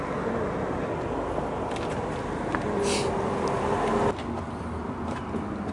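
Steady low rumble of a motor vehicle running, with a short hiss about three seconds in.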